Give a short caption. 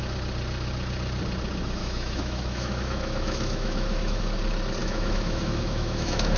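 A 4x4's engine idling.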